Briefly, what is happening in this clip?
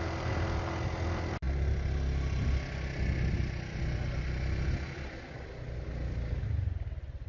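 Vehicle engine running steadily while riding.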